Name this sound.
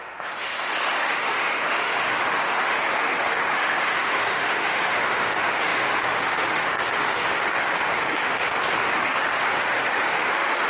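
applause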